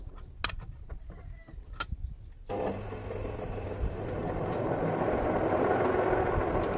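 Two sharp metal clinks from the chuck key on a large four-jaw lathe chuck. About two and a half seconds in, the lathe is switched on by its spindle lever and the chuck spins up, a steady machine whir with a low motor hum that grows louder toward the end.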